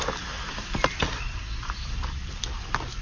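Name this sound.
garden hand tool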